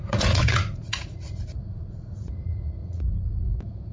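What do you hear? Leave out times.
Hands preparing food.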